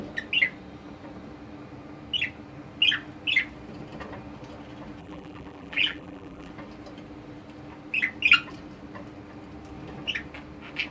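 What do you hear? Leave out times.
Pet budgerigars chirping and chattering in quick short bursts.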